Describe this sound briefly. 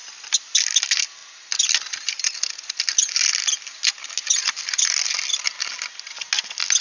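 Small steel parts of a disassembled 1950s ratchet being handled: faint clicks and clinks of the pawl, head and screws.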